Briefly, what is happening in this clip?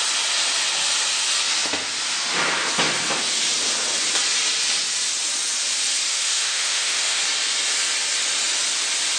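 Air plasma cutter arc hissing steadily as the torch cuts through steel, dipping briefly a few times.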